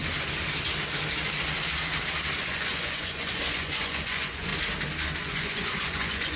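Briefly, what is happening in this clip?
Bale elevator running: a steady motor hum with continual rattling and clicking from its chain.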